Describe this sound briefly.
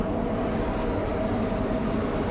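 Aircraft engines running steadily at idle: a constant whine over an even rushing noise, with no change in pitch.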